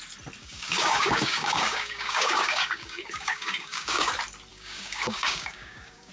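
Water splashing in an ice-fishing hole, in several uneven bursts, as a hooked walleye thrashes and is pulled up by hand.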